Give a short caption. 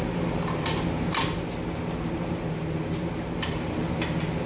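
Scattered light metallic clinks and taps of tools and parts being handled.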